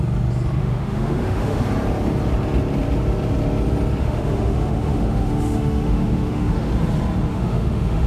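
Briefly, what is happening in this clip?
Car engine and road noise heard from inside a moving car: a steady low drone.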